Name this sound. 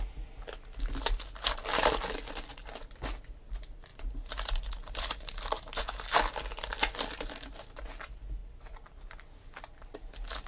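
card pack wrapper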